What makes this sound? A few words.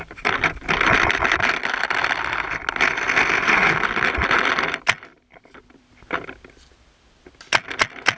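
foliage rustling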